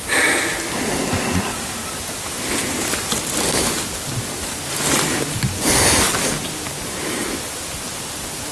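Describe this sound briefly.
7mm-08 hunting rifle fired at a mule deer.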